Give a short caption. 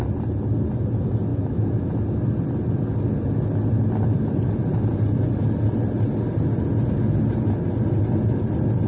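A car's road and engine noise heard from inside while driving.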